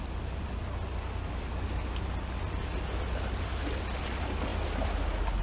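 Engines of a flybridge sportfishing boat running as it motors past through the inlet, a low steady rumble. In the last couple of seconds its wake starts washing against the jetty rocks and the sound swells a little.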